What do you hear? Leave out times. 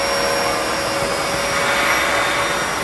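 Blade 450 X electric RC helicopter in flight: its brushless motor and spinning rotor blades make a steady whine and hum, shifting a little in pitch as it manoeuvres.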